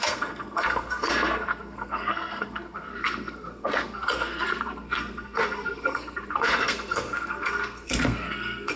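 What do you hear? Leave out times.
Irregular light clicks and taps from hands handling small plastic carousel parts and a metal nut being worked onto the rotor shaft, with a few sharper knocks scattered through.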